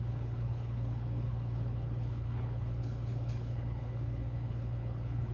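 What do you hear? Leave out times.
A steady low mechanical hum, with a few faint crunches of cats chewing dry kibble.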